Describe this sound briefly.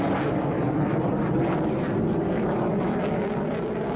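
Chengdu J-10 fighter's jet engine during an aerobatic display, a loud, steady rushing noise with a fine crackle.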